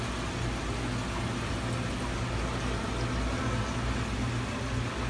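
Steady low hum with a faint hiss and no distinct events: the room tone of a pet store's aquarium aisle.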